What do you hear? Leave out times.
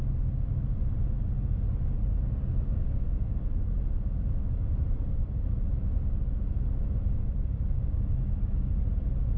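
Mercedes-Benz Sprinter van on the move, heard from the cab: a steady, loud low engine and road rumble.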